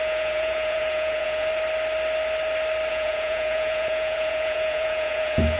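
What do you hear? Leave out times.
Vacuum cleaner motor running steadily, a loud whine over rushing air.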